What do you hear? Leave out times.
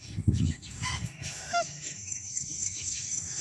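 Domestic goose calling softly among its goslings, with the goslings' short high peeps scattered throughout.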